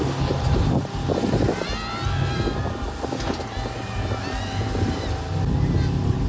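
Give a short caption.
Motorboat engine running under load while towing a banana boat through choppy water, with wind buffeting the microphone and water splashing.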